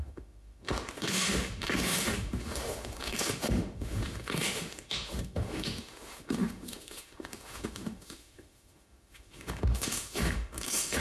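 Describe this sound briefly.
Hands squeezing, folding and stretching a large lump of green slime, making sticky squelches and clusters of sharp clicking pops in irregular bursts, with short pauses between handlings.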